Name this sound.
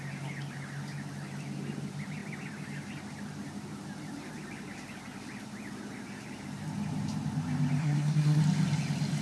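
goslings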